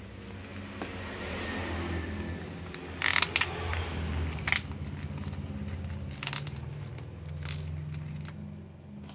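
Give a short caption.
Plastic-wrapped parcel being handled and turned over, its wrapping crinkling with several sharp crackles.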